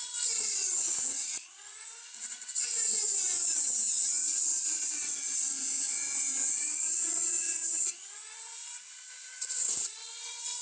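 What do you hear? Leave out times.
Small abrasive cutoff wheel on a handheld rotary tool cutting through the steel barrels of a double-barrel 12-gauge shotgun. The high whine sags in pitch as the disc bites into the metal and climbs back when it eases off.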